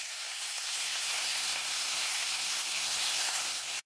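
Chopped onions and sweet peppers frying in hot oil on medium heat: a steady, even sizzle.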